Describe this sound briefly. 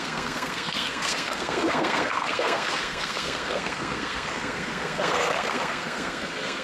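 Small creek running over rocks in a shallow riffle, a steady trickling flow.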